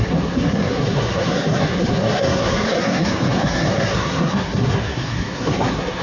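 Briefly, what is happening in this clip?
E231 series 0 electric commuter train pulling away and picking up speed, its inverter-driven traction motors giving several whines that rise in pitch in steps over a growing rumble and clatter of wheels on the rails.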